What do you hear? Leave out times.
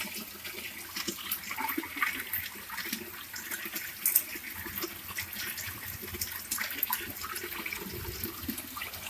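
Rainwater from the roof pouring out of a PVC pipe into a plastic storage drum, splashing steadily into the water already collected in it.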